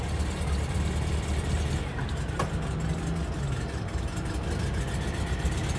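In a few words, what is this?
van engine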